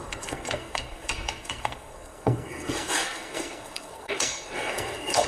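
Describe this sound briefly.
Irregular clicks and knocks of metal parts as the two-cylinder block of a Polaris Ranger 700 engine is handled and lifted off the crankcase by hand.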